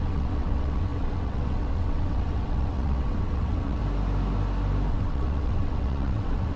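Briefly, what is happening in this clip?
Diesel multiple unit standing in the station with its diesel engines idling steadily.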